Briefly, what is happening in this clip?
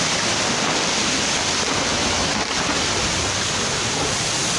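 Heavy monsoon rain and fast-flowing muddy floodwater: a loud, steady rushing noise with no breaks.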